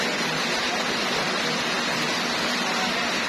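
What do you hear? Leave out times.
Heavy rain falling steadily, a dense, even hiss of drops splashing into standing water on the ground.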